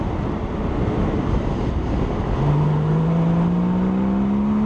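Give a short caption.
Porsche 981 Cayman S flat-six engine being driven hard through an autocross course, its note climbing in pitch again and again as it accelerates between cones and dropping away when the driver lifts or brakes. A constant rush of wind and road noise on the outside-mounted camera's microphone runs under the engine.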